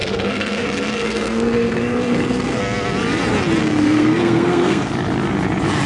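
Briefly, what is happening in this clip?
Sand rail engines running and revving on the dunes, their pitch rising and falling.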